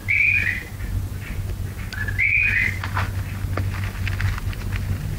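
A bulbul giving a short whistled call twice, about two seconds apart, with a few light clicks in between over a steady low hum.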